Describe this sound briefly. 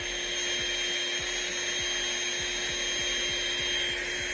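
Small handheld electric air inflator running steadily with a constant whirring hum and hiss, pumping air through the valve into an air bed.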